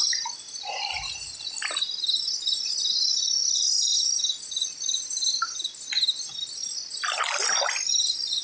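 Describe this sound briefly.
Shallow water splashing and sloshing as hands move through it.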